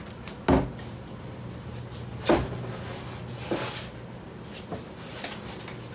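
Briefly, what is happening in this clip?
Plastic packaging rustling and crinkling as a coiled cable is handled.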